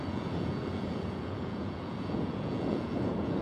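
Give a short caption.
Union Pacific diesel locomotive crossing a steel girder railroad bridge.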